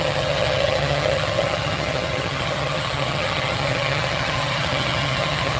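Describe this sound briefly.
2019 Yamaha XMAX scooter's single-cylinder four-stroke engine idling steadily.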